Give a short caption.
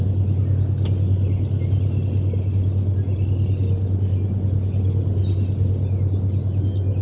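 Many short, high bird chirps scattered throughout, over a steady low hum.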